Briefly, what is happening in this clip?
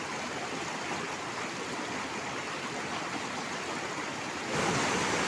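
Shallow rocky river rushing over stones and through rapids in a steady roar of white water.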